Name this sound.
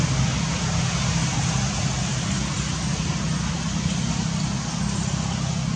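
background noise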